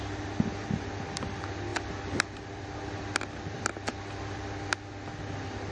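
A steady machine hum, like an electric fan, with a string of irregular sharp clicks that fit a baby macaque gnawing and biting on a small green plastic object.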